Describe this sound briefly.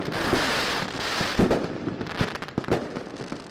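1.3G display fireworks in a finale barrage: near-continuous loud shell bursts and crackling.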